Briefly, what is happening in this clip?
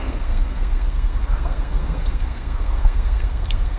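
A wooden spoon stirring goulash in a cast-iron Dutch oven.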